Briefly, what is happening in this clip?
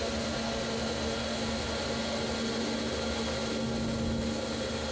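Steady cockpit noise of a Boeing KC-135R Stratotanker in flight: the drone of its CFM56 (F108) turbofans and the rush of air over the nose, with a few steady tones on top.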